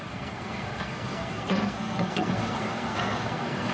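A show-jumping horse going over a fence, with three sharp knocks close together about two seconds in, the first the loudest, and a fainter one after.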